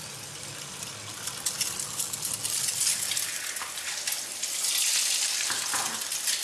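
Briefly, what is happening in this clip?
Food frying in a pan on a gas hob.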